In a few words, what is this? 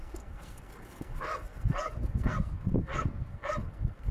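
dog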